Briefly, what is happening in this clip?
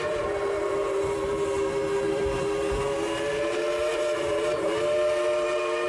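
Steam locomotive chime whistle on Dollywood Express #70, a former White Pass & Yukon 2-8-2, blown in one long unbroken blast.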